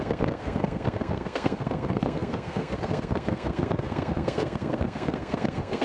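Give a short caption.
TH3501 diesel railcar running along the line, heard from inside the car: a steady rumble of engine and wheels on rail, with many small clicks and rattles.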